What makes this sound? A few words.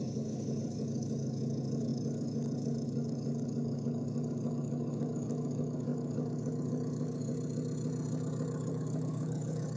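miniature locomotive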